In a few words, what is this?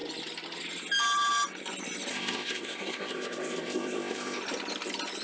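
motor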